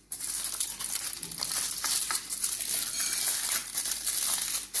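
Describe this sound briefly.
Aluminium foil crinkling and crackling as it is rolled and folded by hand around a tortilla wrap.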